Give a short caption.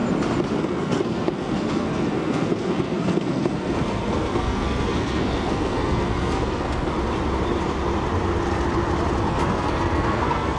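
A steam-hauled train of passenger carriages rolling slowly past, its wheels clicking and clacking over rail joints.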